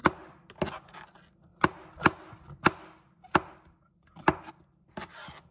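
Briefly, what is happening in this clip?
Kitchen knife chopping vegetables on a cutting board.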